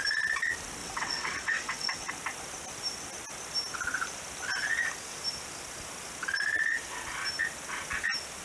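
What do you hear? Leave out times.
Frogs calling.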